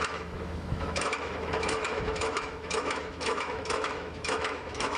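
Fly section of a 24-foot extension ladder being retracted, sliding down the bed section in a rapid irregular series of clicks and clacks as the rung locks ride over the rungs.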